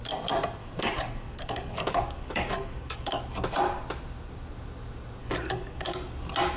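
Irregular sharp metallic clicks and taps as a wrench and hands work the brass unloader valve and its fittings while tightening it onto the pressure-washer pump, with a pause about two-thirds through, over a low steady hum.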